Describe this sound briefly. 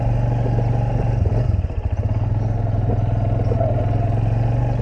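Suzuki YES 125's single-cylinder four-stroke engine running steadily as the motorcycle rides along slowly.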